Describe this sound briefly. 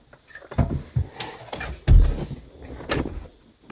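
Clicks, clacks and knocks of a factory car radio head unit being handled while its stubborn rear connector is worked loose.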